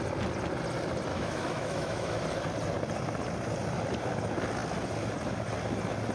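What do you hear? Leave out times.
Large military transport helicopter flying low: steady rotor and turbine engine noise, with wind buffeting the microphone.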